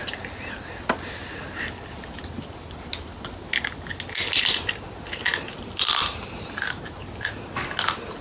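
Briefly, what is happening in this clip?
Snow crab legs being picked apart and bitten.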